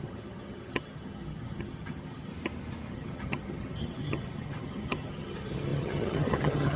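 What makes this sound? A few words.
knife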